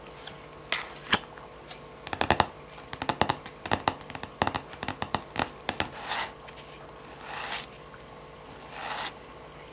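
Long fingernails tapping and clicking on the top of a stack of tarot cards, in quick irregular runs, then three slower scratching strokes across the cards in the second half.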